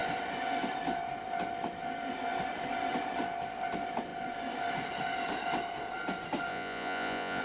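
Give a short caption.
Japanese level-crossing warning bell ringing steadily while a TWR Rinkai Line electric train runs past over the crossing, its wheels clicking over the rail joints.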